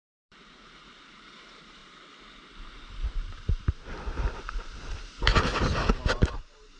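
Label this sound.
ocean surf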